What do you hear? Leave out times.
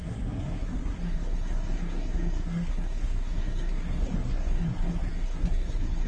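Coach bus engine and road noise heard from inside the passenger cabin.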